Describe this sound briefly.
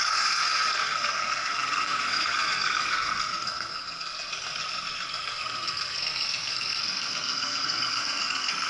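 N scale Rapido GMD-1a diesel locomotive's DCC sound decoder playing a diesel engine sound through its tiny speaker, thin and without bass, over the rattle of the model running on the track.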